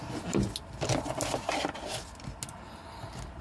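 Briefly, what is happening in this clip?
Hands fitting a replacement car speaker into a Mercedes W124 dashboard opening and pressing the plastic dash speaker grille back on: scattered clicks, knocks and plastic rattles.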